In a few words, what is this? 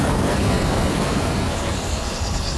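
wind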